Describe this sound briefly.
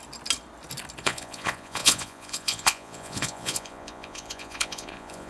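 Rusty steel parts of an old kitchen scale's lever mechanism clinking and knocking as they are handled and worked loose with pliers. The clicks are irregular.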